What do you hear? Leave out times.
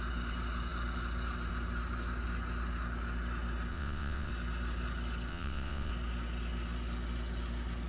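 HO scale Milwaukee Road diesel locomotive model pulling a train of loaded ore cars, with a steady engine drone and the running noise of the train.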